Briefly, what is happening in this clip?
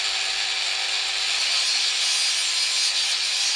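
Proxxon long-neck angle grinder with a small abrasive disc cutting into the coils of a hard steel spring: a steady, loud, high hiss of grinding over the motor's even whine.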